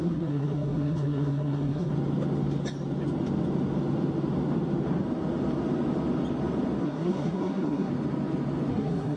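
Cabin noise inside a Boeing 737-700 rolling out on the runway after landing: a steady rumble of engines and wheels with a constant low hum. A brief click sounds about two and a half seconds in.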